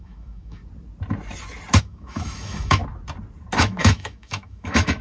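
Close-up handling noise: a string of sharp clicks and taps with papery or plastic rustling between them, starting about a second in, the loudest click coming about one and a half seconds in.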